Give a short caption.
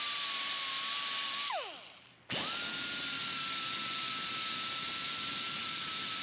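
Small high-speed rotary grinder with an abrasive disc whining steadily with a hissing edge while it scuffs the friction face and chamfers the edges of a brake pad. Its pitch sags slightly under load.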